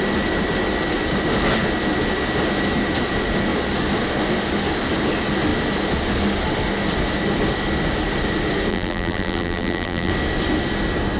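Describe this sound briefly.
R44 subway car running along the line, heard from inside the car: a steady loud rumble of wheels on rail with a high-pitched whine held on a few steady notes.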